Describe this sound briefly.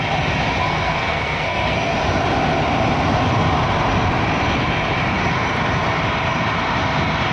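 Airbus A320-214's twin CFM56 turbofan engines at high thrust as the airliner rolls away down the runway on its takeoff run: a loud, steady jet rumble with a hissing top.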